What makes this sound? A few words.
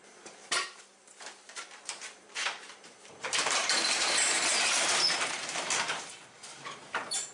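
garage door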